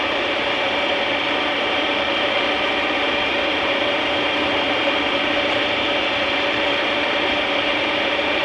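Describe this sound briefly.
Motorcycle engine running steadily while riding at an even speed. Late on, one short, loud beep of the horn.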